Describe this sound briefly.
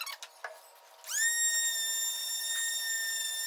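Electric palm sander running against wood with a steady high whine and the rasp of sandpaper on the wooden birdhouse pieces.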